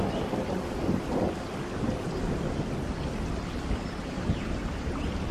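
Rain falling steadily, with scattered drops spattering and a continuous low rumble of thunder.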